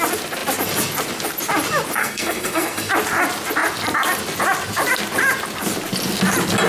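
Newborn Labrador puppies, ten days old, squeaking and whimpering as they suckle, many short high squeaks following one another, louder near the end.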